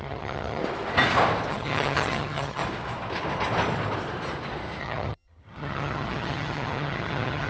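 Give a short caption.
Freight train of tank cars rolling past, with a steady rumble of wheels on rail, several sharp metallic bangs and brief wheel squeal.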